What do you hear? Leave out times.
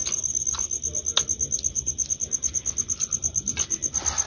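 Crickets trilling, a continuous high-pitched pulsing trill, with scattered soft clicks from hands eating rice and egg curry off steel plates.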